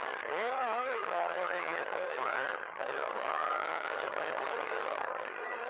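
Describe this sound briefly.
Voices of distant CB operators received as skip on channel 28 through an AM CB radio's speaker, thin and noisy, with no clear words.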